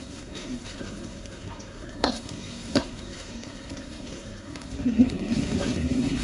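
Rice sizzling in a hot wok as a ladle stirs and pushes it around, with two sharp knocks of the ladle against the wok in the middle. About four and a half seconds in, a louder low steady rumble joins.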